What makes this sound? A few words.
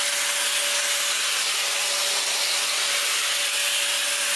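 angle grinder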